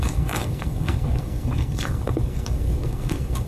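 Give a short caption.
Close-miked mouth sounds of eating cupcakes topped with frosting and crunchy cereal rings: irregular crisp crunches and bites with wet chewing between them.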